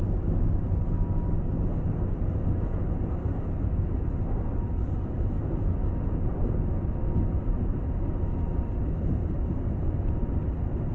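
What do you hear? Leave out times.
Keihan 2200 series electric train running at speed between stations: a steady rumble of wheels on the rails.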